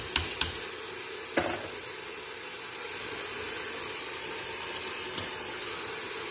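A few quick, evenly spaced light knocks as a bowl of rice is tipped and tapped against a pot, ending about half a second in, then one louder knock. After that, only a steady hiss.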